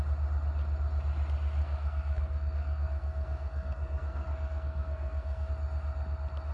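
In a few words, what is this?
freight train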